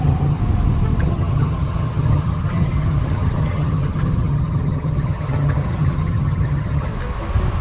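Onyx RCR electric motorbike riding at speed: a steady low rush of wind buffeting on the bike-mounted camera's microphone, with tyre and road noise and a faint motor whine that drifts up and down in pitch.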